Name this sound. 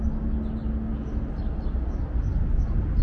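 street traffic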